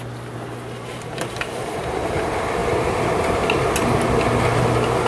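Friedrich Kuhl 14,000 BTU window air conditioner being switched on: a few sharp clicks as its control buttons are pressed, then its blower spins up from about a second in, the rush of air growing steadily louder over a low steady hum.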